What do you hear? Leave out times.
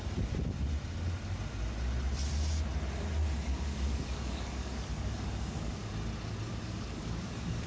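Wind rumbling on the microphone.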